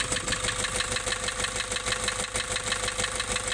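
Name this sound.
diesel engine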